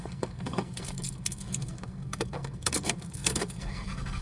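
Car keys jangling, with irregular sharp clicks, as the ignition key is worked in a car that will not start, over a steady low hum.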